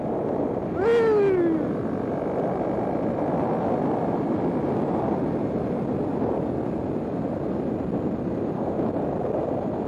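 Kawasaki KLX 300's single-cylinder four-stroke engine running through a carbon Delkevic slip-on exhaust under way, with a steady rush of noise. About a second in, a brief high wail that drops in pitch rises above it; this is the loudest moment.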